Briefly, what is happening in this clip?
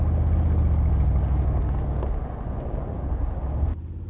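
2019 Mercedes-Benz G-Class engine running as the SUV accelerates and slows, its pitch rising and falling through the gears.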